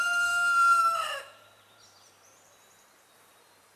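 A rooster crowing, its long final note held steady and then breaking off about one and a half seconds in.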